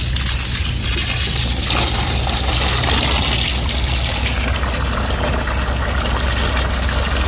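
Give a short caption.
Water spraying from a hose onto a pig and the wet, muddy straw of its pen: a steady hiss and splatter that keeps on without a break.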